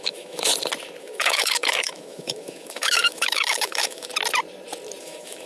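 A printed vinyl decal sheet and its paper backing being handled, crinkling and rustling in several short bursts, loudest about one and a half seconds in.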